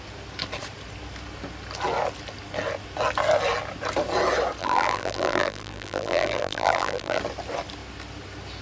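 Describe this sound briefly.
Cooking in an aluminium pot over a steady low hum.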